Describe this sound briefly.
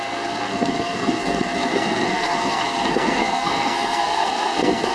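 Large-scale garden-railway model diesel train running past, with a steady motor hum and wheels clicking irregularly over the rail joints.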